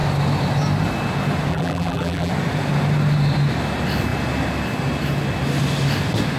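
Steady outdoor background noise with a low motor hum that swells and fades several times, and a single sharp click near the end.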